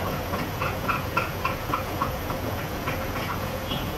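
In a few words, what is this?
ticking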